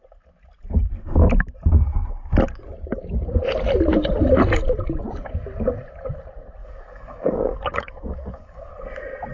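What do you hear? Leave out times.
Water sloshing and gurgling in irregular surges, with knocks and low thumps, and a faint steady hum of several tones underneath.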